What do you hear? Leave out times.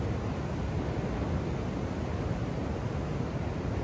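Class 6 whitewater rapids of the Niagara River rushing: a steady, loud sound of churning water.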